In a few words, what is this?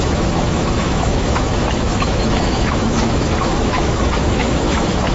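horse hooves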